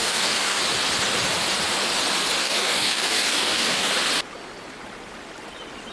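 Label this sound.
waterfall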